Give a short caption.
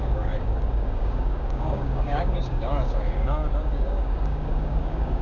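Road and engine noise inside the cabin of a moving 1994 Jeep Cherokee: a steady low rumble with a low hum that comes and goes.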